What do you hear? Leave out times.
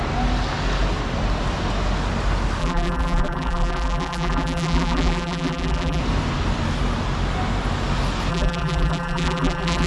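City street traffic: a steady low rumble of passing vehicles.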